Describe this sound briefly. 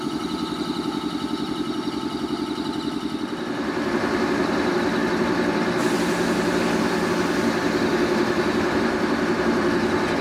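JR 415 series steel-bodied electric multiple unit standing powered up, its on-board equipment giving a steady hum with several held tones.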